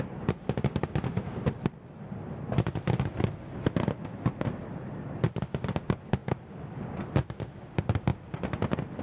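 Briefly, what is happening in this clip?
Aerial fireworks display: many shells bursting in a dense, unbroken stream of bangs and crackles over a steady low rumble.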